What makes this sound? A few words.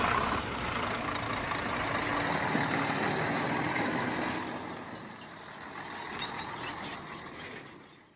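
truck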